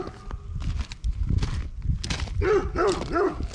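A dog barking: one bark right at the start, then three quick barks close together about two-thirds of the way in. Footsteps crunch on gravel between them.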